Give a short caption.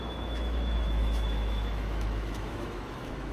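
Road traffic noise.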